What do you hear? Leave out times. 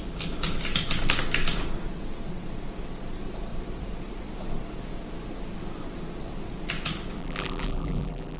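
Computer keyboard typing.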